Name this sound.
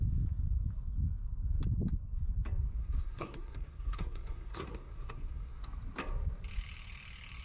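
mountain bike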